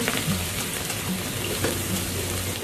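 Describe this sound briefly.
Freshly added chopped onions sizzling steadily in hot oil in an aluminium kadhai.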